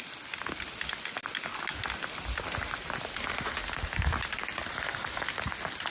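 Hail falling: a dense, irregular patter of sharp ticks over a steady hiss.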